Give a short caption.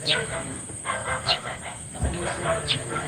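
Birds calling.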